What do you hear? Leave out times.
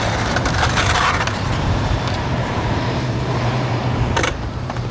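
Steady low rumble of road traffic, with a vehicle engine humming as it drives past on the road beside the skatepark.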